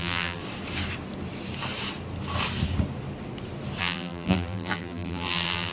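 Bread dough being worked by hand: a series of soft, irregular strokes about every half second to second, with two sharp clicks past the middle, over a faint steady hum.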